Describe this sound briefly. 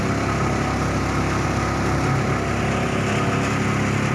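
Tricycle's motorcycle engine running steadily while riding along a road, heard from inside the sidecar, with a constant hum of engine and road noise.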